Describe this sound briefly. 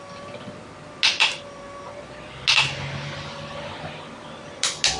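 Soft button clicks on the handheld remote of a HoMedics ShiatsuMax massage cushion, about four presses each with a quick double click. Otherwise near silence.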